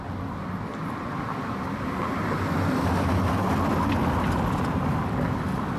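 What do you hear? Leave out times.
A small Fiat 500 car driving past on a cobblestone street.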